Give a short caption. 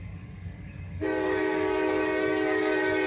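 Locomotive air horn sounding two long blasts for a grade crossing as the train approaches.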